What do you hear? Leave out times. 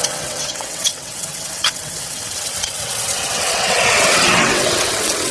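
Whole fish frying in shallow oil in an aluminium wok: steady sizzling.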